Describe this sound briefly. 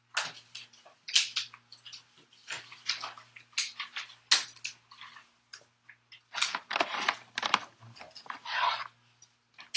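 Paper letter cards and sheets being handled on a table: irregular rustles and small clicks, over a faint steady hum.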